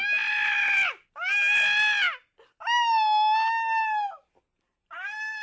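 A horror-film demonic scream used as a jump scare: four loud, shrill shrieks in a row, each about a second long, bursting out of silence, the last one quieter.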